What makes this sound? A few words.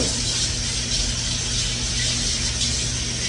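frying vegetables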